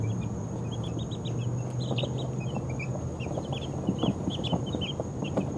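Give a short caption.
A brood of two-week-old chicks peeping in a dense, overlapping chorus of short high chirps as they settle down to sleep.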